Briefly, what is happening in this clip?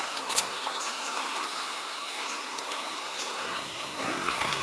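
Wild animal calls from lions at a kill and a Cape buffalo herd at a muddy waterhole.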